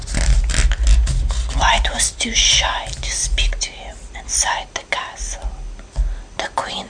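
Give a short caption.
A woman whispering, reading a storybook aloud.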